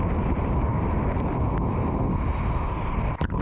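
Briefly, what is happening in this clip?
Water rushing and splashing around a surfer riding a wave, with wind buffeting the action camera's microphone and sharp splashes here and there.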